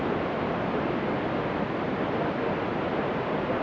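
Loud, steady FM radio static: the hiss of a 2-metre (145 MHz) FM receiver with no station's carrier on the channel.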